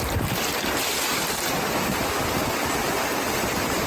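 Stream water rushing over rocks, with splashing as a cooking pan is dipped into it and filled, and wind buffeting the microphone in low irregular thumps.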